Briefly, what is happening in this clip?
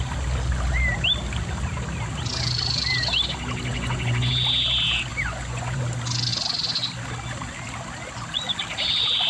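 Shallow stream running over rocks.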